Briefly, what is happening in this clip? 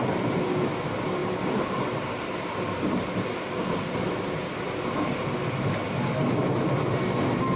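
Running noise of an Aichi Loop Railway two-car electric train, heard from inside the car as it travels along the line: a continuous rumble of wheels on rails.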